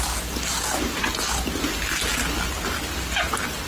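A bar of frozen foam ice being worked out of a soft silicone mold, close-miked: scattered small clicks and short, falling squeaks.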